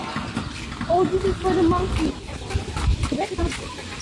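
A voice says a short "oh", with more speech-like sounds for about a second after it. Two low knocks follow about three seconds in.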